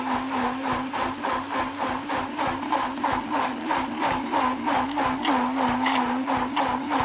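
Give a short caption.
A Tefal stick blender gives a few light knocks as it is set in the jug.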